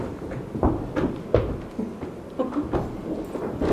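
A few soft footsteps and light knocks in a quiet room as someone steps forward, with faint murmured voices.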